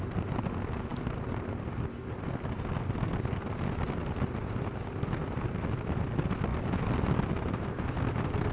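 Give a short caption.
Wind rushing over the microphone at road speed, over the steady drone of a Kawasaki Versys 650's parallel-twin engine cruising.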